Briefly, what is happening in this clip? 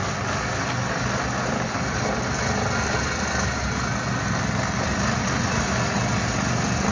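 A small electric motor running steadily: a low hum under an even rushing noise that does not change.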